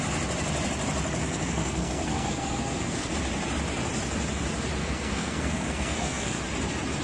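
Steady, loud rumble and wind noise of a small fairground dragon roller coaster, recorded from a seat on board as the train runs along its track.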